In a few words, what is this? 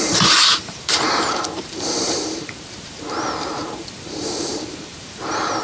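breathing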